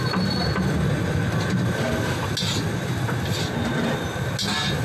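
Metal ladle clinking and scraping against a wok as noodles are stir-fried and tossed, with a few light clicks early and two louder scrapes, over a steady rumble and hiss of the burner flame and the hot wok.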